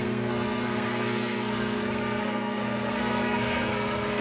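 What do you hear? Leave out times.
Powered parachute's engine and propeller running steadily as the craft climbs away overhead, slowly getting fainter with distance.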